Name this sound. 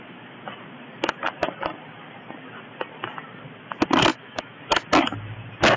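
handling noise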